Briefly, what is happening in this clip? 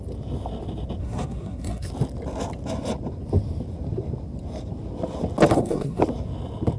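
Steady low rumble of a small fishing boat, with scattered knocks and scrapes of gear handled aboard.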